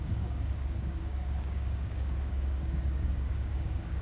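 Large steel fishing vessel's engine running with a steady low drone as the ship passes close by, with wind noise on the microphone.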